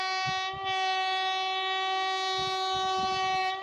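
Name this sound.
train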